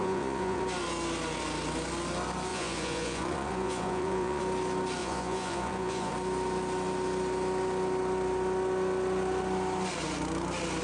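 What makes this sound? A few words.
grass chopper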